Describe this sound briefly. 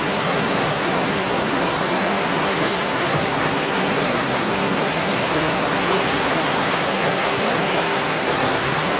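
Waterfall cascading over rock ledges: a steady rush of falling water.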